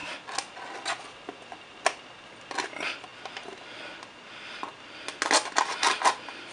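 Clear plastic packaging of a portable speaker being handled and worked at with a hand tool: faint, scattered clicks and scrapes, with a quick run of clicks about five seconds in.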